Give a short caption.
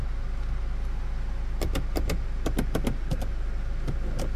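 Hyundai Tucson heard from inside the cabin: a steady low engine rumble throughout.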